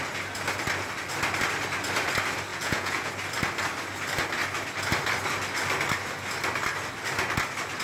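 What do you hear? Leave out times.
Power looms weaving: a loud, steady, rhythmic mechanical clatter that repeats with each weaving cycle and runs on without a break.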